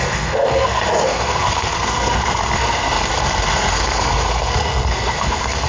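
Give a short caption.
HSP 94123 1/10-scale electric RC car running, heard from on board.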